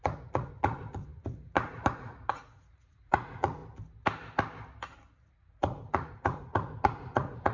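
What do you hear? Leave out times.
Cleaver mincing raw pork on a wooden cutting board.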